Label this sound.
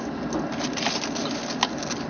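metal duct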